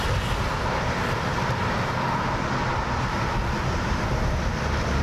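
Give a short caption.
Steady noise of highway traffic.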